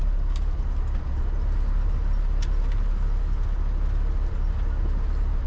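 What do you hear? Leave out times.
Cabover semi truck's diesel engine running with a steady low drone, heard from inside the cab as the truck rolls slowly to a stop.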